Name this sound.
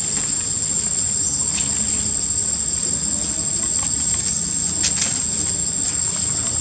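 monkey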